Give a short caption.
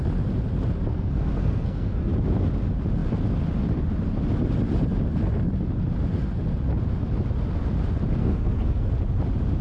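Steady rumbling noise of a car on the move: wind buffeting the microphone over road noise, with no breaks or changes.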